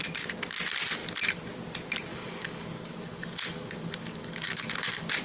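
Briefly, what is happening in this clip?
DaYan GuHong 3x3 plastic speed cube being turned fast by hand.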